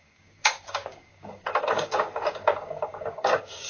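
A single click about half a second in, then a quick run of light clicks and clatter lasting about two seconds, from card pieces and a paper cutter being handled on a wooden desk.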